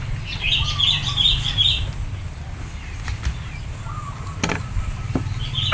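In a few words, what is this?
rooster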